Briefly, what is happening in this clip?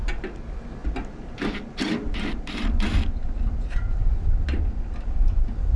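Scattered clicks, clanks and rattles of hands and tools working on a microwave oven's sheet-metal casing, wiring and parts, with a low rumble at times.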